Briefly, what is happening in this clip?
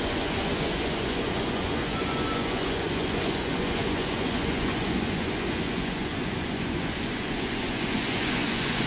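Automatic tunnel car wash running: water spraying and spinning brushes working over a car on the conveyor, a steady rushing hiss over a low rumble.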